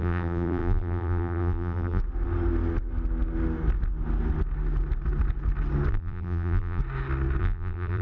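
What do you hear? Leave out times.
Sea-Doo XP jet ski engine running at speed, heard from on board along with wind and water spray.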